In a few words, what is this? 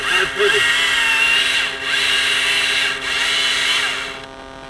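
chainsaw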